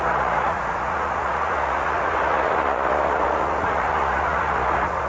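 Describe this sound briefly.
A motorboat running at speed across open water.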